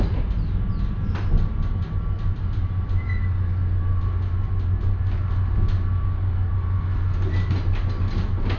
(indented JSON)
{
  "title": "elevator Artilleria, Valparaíso, Chile - elevator ride",
  "date": "2015-11-24 14:40:00",
  "description": "ride in one of the many elevators of Valparaiso, at Artilleria.",
  "latitude": "-33.03",
  "longitude": "-71.63",
  "altitude": "27",
  "timezone": "America/Santiago"
}